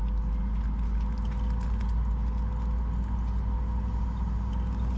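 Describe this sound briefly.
Cabin noise of a Boeing 737 MAX 9 taxiing: a steady low rumble with an even engine hum from its CFM LEAP-1B engines.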